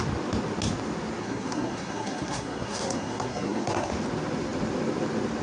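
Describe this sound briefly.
Packaging being handled: a cardboard box opened and a plastic bag of small plastic bricks rustling and crinkling, with scattered light clicks and taps, over a steady fan-like background hum.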